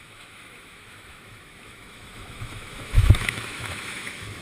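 Whitewater rapids on a mountain creek rushing steadily. About three seconds in comes a brief, loud thump as water splashes over the boat-mounted camera, and the rushing is louder after it.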